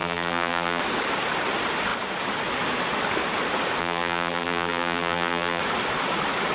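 Small waterfall pouring over rock ledges into a pool: a steady, even rush of falling water.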